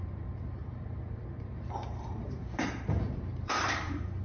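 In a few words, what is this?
plastic container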